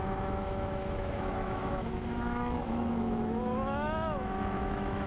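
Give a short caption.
Kawasaki ZX-10R's inline-four engine running at a steady cruise, heard from the rider's seat with wind noise.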